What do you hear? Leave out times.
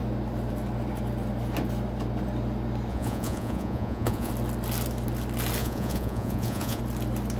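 Kitchen knife sawing and scraping through a hard-frozen pizza in its plastic wrap: irregular icy crunching scrapes and crinkling of the plastic, over a steady low hum.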